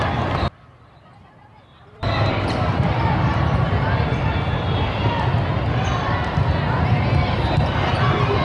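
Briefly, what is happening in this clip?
Sneakers squeaking on an indoor sport court and a volleyball being struck during a rally, over a steady hum of many voices in a large hall.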